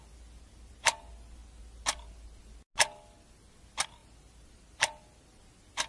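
Clock ticking slowly and evenly, one tick a second, alternating between a dry tick and a tock with a little more ring.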